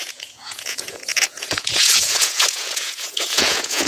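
Rustling and crinkling handling noise with scattered clicks and taps, one sharper click about one and a half seconds in.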